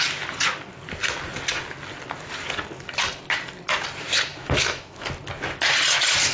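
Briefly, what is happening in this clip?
A wire whisk stirring a thick mix of sour cream and shredded cheese in a plastic mixing bowl: irregular scraping strokes and clacks of the whisk against the bowl.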